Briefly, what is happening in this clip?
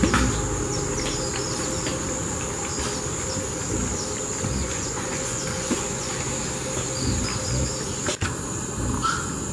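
A steady high insect buzz from the forest, over white-lipped peccaries rooting in dry leaf litter close by: rustling and scattered soft knocks.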